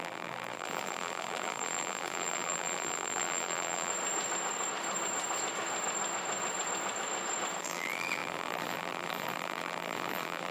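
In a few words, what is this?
machinery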